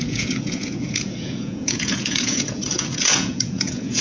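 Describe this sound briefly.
Tongs lifting strips of orange peel from a plastic tub and dropping them into a tin can: scattered light scrapes, rustles and clicks.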